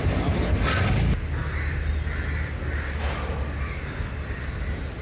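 Road traffic noise that cuts off suddenly about one and a half seconds in, giving way to quieter outdoor ambience in which crows caw several times.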